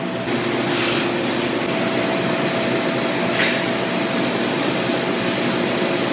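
Steady room hum with a faint hiss and two low steady tones, broken by a couple of short faint clicks.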